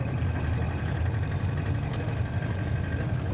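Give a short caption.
Steady low engine and road rumble heard from inside the cabin of a car that is being driven.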